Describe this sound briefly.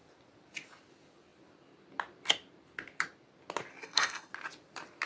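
Orange slime squished by hand and pressed with a clear plastic heart-shaped mold, making sticky crackling and squelching pops.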